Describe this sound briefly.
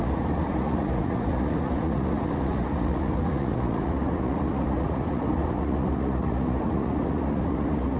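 Running noise heard inside a Sotetsu 10000 series electric train car with a Mitsubishi IGBT-VVVF inverter: a steady rumble of the car moving along the rails.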